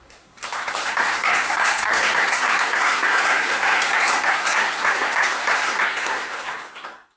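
Audience applauding: a crowd of rapid, uneven claps that starts about half a second in and cuts off suddenly near the end.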